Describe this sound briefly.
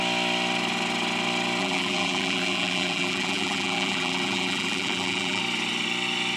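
A fog machine's 120-volt AC electromagnetic pump buzzing steadily as it pumps fog fluid, running strongly again now that the air has been purged from the line.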